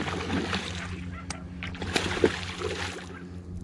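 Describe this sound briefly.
Hooked chum salmon thrashing at the surface beside the boat, splashing in three bouts, over a steady low hum.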